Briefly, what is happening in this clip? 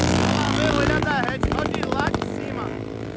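Several small motorcycles revving and passing close by as riders pull wheelies. Engine pitch rises and falls repeatedly as each bike goes past.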